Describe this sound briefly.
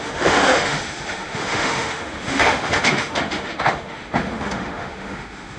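Freight train wagons rolling past close by, their wheels clattering over the rail joints with a continuous rushing noise that swells louder a few times.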